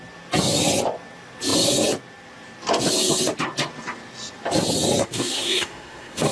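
Automatic labelling machine feeding its label web in short whirring bursts, roughly once a second, with a faint steady whine underneath.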